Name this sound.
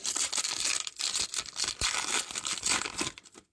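card pack wrapper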